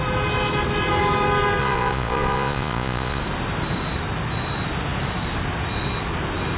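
A vehicle horn sounds steadily for about three seconds, with a brief break near the end, over the steady rumble of street traffic made up largely of motor scooters.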